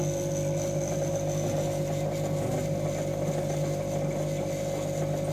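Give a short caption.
Aquarium air pump running with a steady electric hum.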